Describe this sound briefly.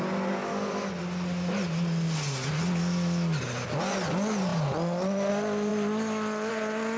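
Lada saloon rally car engines at hard throttle, revs rising and dropping sharply again and again through gear changes and corners as the cars drive through.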